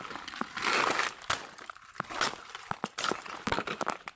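Footsteps pushing through dense tall grass, dry leaves and stalks crunching and snapping underfoot as the blades rustle against the body. Irregular sharp snaps, with a longer rustle about a second in.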